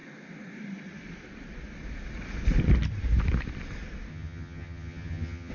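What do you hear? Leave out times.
Whitewater rushing around a kayak, louder as it enters a rapid.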